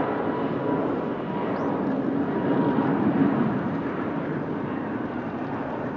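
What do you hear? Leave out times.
Airbus A321neo jet engines spooling up for takeoff.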